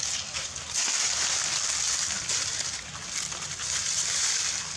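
Dry fallen leaves crunching and rustling underfoot in irregular crackling bursts, with the loudest crunch about a second in.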